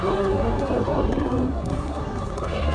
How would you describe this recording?
Walk through the underpass near Riga Central Market, passing a saxophone player. Recorded on Iphone SE.